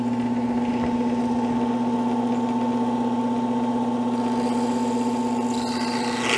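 Benchtop drill press running at a steady hum as its twist bit bores a pilot hole through PVC pipe. A scratchy cutting noise grows louder near the end.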